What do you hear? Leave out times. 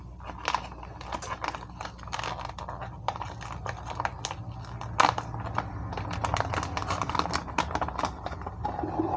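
Plastic packaging of feta cheese crinkling and crackling as it is handled and opened, a run of irregular small crackles.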